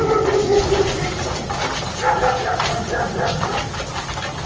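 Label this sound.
pigeon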